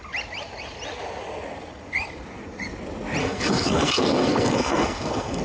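Arrma Kraton 4S RC truck running at a distance: a faint rising whine from its brushless motor, then about two seconds of louder crunching of dirt and gravel.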